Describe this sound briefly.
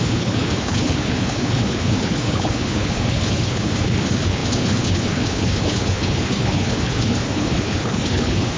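Steady rain falling on wooden floorboards, with scattered ticks of single drops.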